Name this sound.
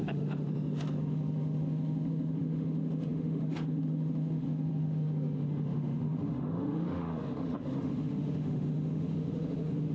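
truck engine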